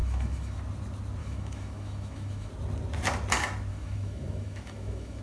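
Marker pen drawing on a paper plate: two short scratchy strokes about three seconds in, over a steady low hum.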